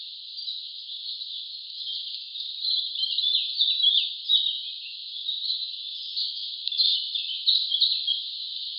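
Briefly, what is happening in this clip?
A steady chorus of chirping insects.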